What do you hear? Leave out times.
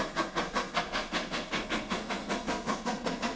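Great Western steam locomotive working under steam.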